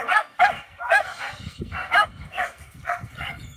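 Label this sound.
dog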